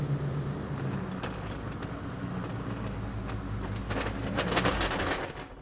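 Steady low mechanical hum, with a spell of clattering about four seconds in that fits a small metal tool cart being rolled across the shop floor; the hum stops near the end.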